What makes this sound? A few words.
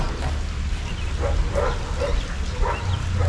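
animal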